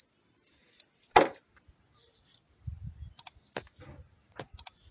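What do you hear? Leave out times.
Kitchen knife cutting amaranthus greens and vegetables, heard as scattered knocks and clinks of the knife and utensils against a basin and metal plates.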